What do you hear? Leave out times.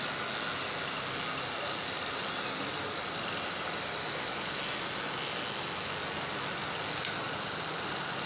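Cordless electric pet clipper running steadily as it shaves a Persian cat's fur.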